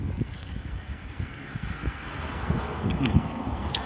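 A man quietly sipping and swallowing coffee over a steady low background rumble, with a sharp click near the end.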